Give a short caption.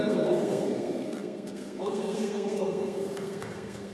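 A person being thrown and landing on the gym mats.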